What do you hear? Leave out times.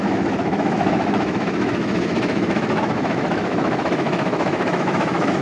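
Archive recording of a BR Britannia Class two-cylinder steam locomotive working hard under steam, a dense, continuous sound of exhaust and running.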